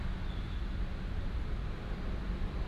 Fuqian Rd., Miaoli City - Next to the tracks
Next to the tracks, The train runs through